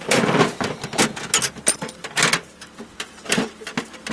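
An old metal suitcase being handled: a series of sharp clicks and knocks as its latches are worked open.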